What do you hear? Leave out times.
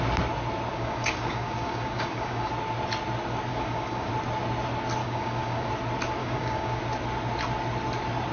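Electric fan running with a steady hum, over which come scattered sharp clicks and crunches of someone eating hard-shell tacos and touching a fork to the board.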